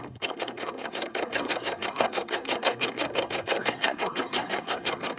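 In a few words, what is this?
ratchet wrench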